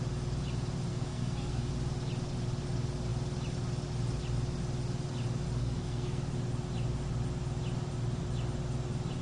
08.31 12:45min. nature, locusts, factory & 6 air conditioners (roland: edirol r-09)
PA, USA